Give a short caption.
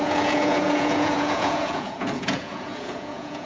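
Steel roll-forming machine running with a steady, multi-toned machine hum.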